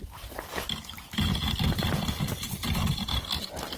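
Handling noise from a fishing rod as a small brook trout is landed on the bank: irregular low thuds and rustling that start about one and a half seconds in.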